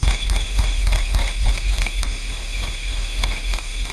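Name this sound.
fishing reel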